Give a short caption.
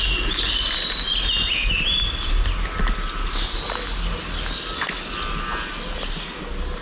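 Small birds chirping and singing on and off, over a low, uneven rumble with a few faint clicks.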